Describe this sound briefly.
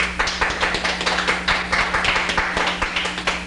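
Scattered hand clapping: a dense, irregular patter of claps.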